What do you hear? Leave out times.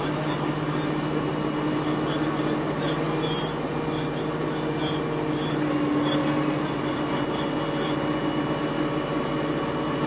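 Engines of heavy emergency vehicles idling steadily, a low even hum.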